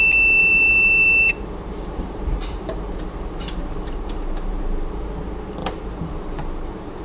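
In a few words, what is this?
multimeter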